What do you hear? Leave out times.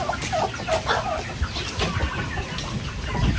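A flock of chickens clucking as they feed on scattered grain.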